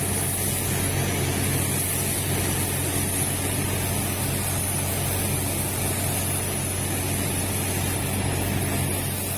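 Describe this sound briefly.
Truck-mounted water-well drilling rig running steadily under load, a low engine drone with a high hiss over it, as the stuck drill string is worked loose.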